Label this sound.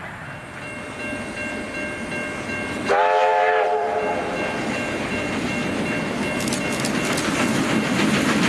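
steam train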